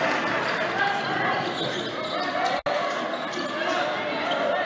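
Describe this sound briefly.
Spectator crowd noise in a gymnasium, many voices talking and calling out at once, with a basketball being dribbled on the hardwood court.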